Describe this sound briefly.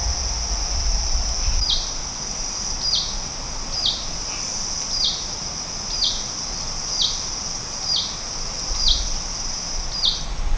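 Forest insects.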